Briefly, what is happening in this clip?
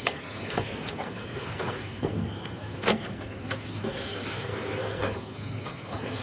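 Crickets chirping steadily in the background, a fast pulsing high trill that runs on in groups. Faint clicks come from the printer's flex cable and plastic parts being handled.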